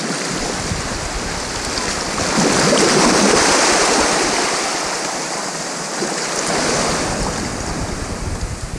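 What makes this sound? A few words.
waves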